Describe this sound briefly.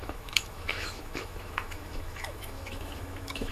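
Close-miked chewing and wet mouth sounds of a man eating rice and fish-head curry by hand, with scattered sharp clicks and smacks.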